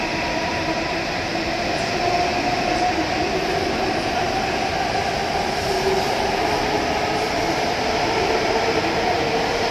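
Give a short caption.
W7 series Shinkansen train pulling out of a station: a steady rolling rumble with a motor whine whose pitch rises slowly as the train gathers speed.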